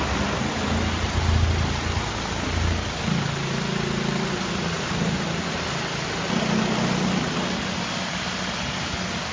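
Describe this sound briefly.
Steady hiss of high-pressure water jetting from a Mosmatic Hurricane PRO Z wheel and chassis washer onto heavy vehicle tyres and underbody, with a low engine hum underneath.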